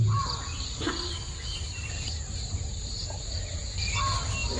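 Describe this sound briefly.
Bengal tiger calling.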